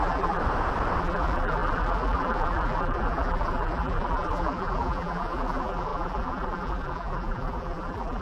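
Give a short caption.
Steady road traffic on a wide city street: cars and buses passing.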